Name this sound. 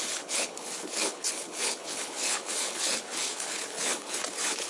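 bow saw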